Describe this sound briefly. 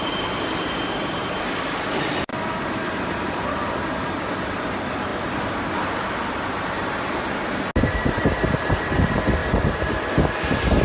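Steady workshop machinery noise with a faint high whine.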